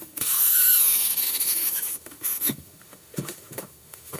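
Cardboard box sliding out of its cardboard sleeve: a scraping rustle for about two seconds, then a few light knocks as the box is handled.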